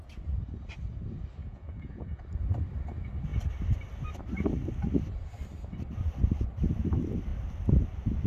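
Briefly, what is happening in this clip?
Footsteps on the wooden boards of a timber footbridge, with wind rumbling on the microphone.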